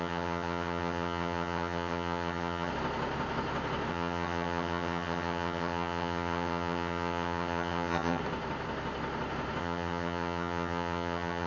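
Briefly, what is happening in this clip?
Semi tractor's diesel engine idling steadily.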